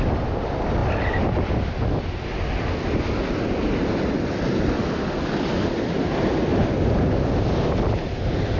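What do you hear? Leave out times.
Surf breaking and foaming against the boulders of a rock jetty, a loud, steady wash, with wind buffeting the microphone.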